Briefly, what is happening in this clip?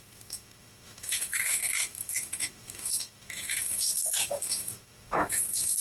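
Dry bar soap, scored into small cubes, crumbling and crunching under the fingertips: soft, crisp crackles in short bursts, about six or seven of them with brief pauses between.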